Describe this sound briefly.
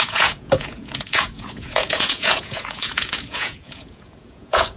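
Hands squishing and folding soft, glossy mixed slime: sticky crackling squelches in a few bursts.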